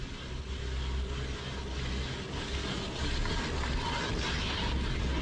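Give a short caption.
Riblet center-pole double chairlift carrying its chair past a lattice tower.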